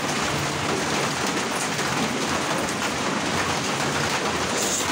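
Steady rain falling, a dense even patter of many small drops.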